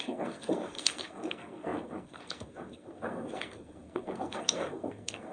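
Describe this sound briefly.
Cat licking and chewing a treat from a squeeze-stick pouch: a run of faint, irregular wet smacks and clicks.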